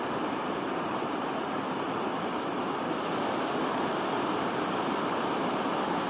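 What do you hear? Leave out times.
Steady rushing of river water at a weir, an even, unchanging noise.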